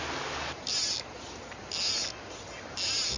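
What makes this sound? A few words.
fly reel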